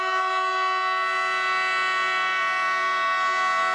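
Air horn of a MÁV class M41 diesel locomotive sounding one long, steady blast of several tones at once as the train approaches.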